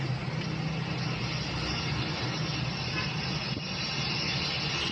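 Steady low engine hum and road noise of a motor vehicle, heard from inside it while it moves through traffic.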